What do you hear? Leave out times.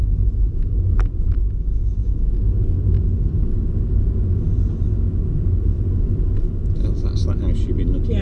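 Steady low rumble of a car driving slowly, heard from inside the cabin: engine and tyre noise on the road. There are a few faint knocks along the way.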